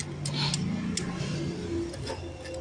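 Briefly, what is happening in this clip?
Irregular light metallic clicks and clinks as a steel feeler gauge and small tools are worked at a motorcycle engine's valve tappet while the valve clearance is set.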